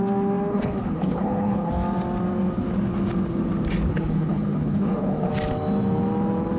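Kawasaki Z900's 948 cc inline-four engine through a loud full-system aftermarket exhaust, revving under acceleration. Its pitch climbs steadily, drops about a second in, and climbs again from about five seconds in.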